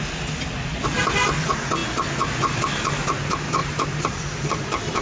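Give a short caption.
Meat cleaver chopping on a thick wooden chopping block.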